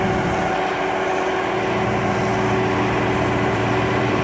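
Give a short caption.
Bobcat S300 Turbo skid-steer loader's diesel engine idling steadily.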